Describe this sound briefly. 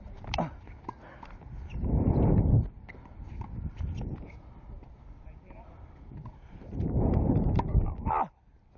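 Tennis rally heard from a player-worn camera: now and then a sharp strike of ball on racket or court, amid repeated loud rumbling bursts of wind buffeting and movement on the microphone.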